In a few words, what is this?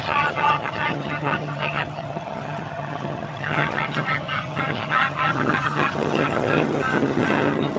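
motorcycle engine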